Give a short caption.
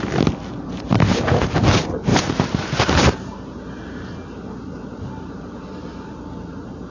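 Handling noise close to the microphone.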